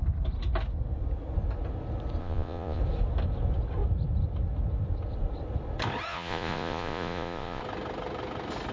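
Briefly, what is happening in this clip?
Zetor 8441 Proxima tractor's four-cylinder diesel engine being started: an uneven low rumble.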